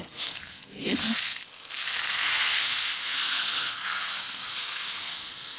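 Dried white beans scraping and rattling across a laminate floor as a hand sweeps through them, played backwards. After a couple of seconds of scattered rattles and a brief voice, there is a steady hiss of sliding beans that fades at the end.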